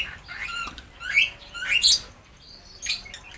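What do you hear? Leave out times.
Small birds chirping in a run of short, sliding calls, about five or six of them, mixed with close-up wet chewing and mouth sounds of eating rice by hand.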